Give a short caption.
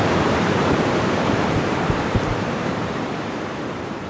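Steady rushing water.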